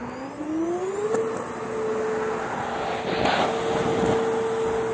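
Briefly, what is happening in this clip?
Bissell PowerForce canister vacuum motor heard in reverse.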